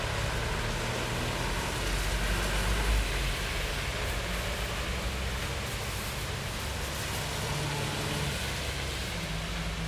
Zhongxing St., Yonghe Dist., New Taipei City - Rainy Day
Rainy Day, Traffic Sound, Early morning
Zoom H4n + Rode NT4